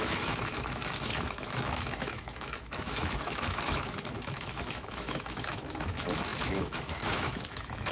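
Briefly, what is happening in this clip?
Grey plastic poly mailer bag crinkling as it is handled and pulled open: a continuous, irregular run of crackles.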